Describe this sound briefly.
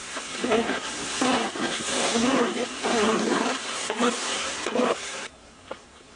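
Onions, green chillies and ginger-garlic paste sizzling in hot oil in a large pot, stirred with a ladle, with pulsing hissy frying noise.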